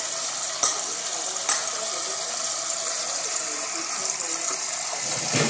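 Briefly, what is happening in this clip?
Kitchen sink sprayer running a steady stream of water into a filled sink, with small splashes as a baby's hands play in the water.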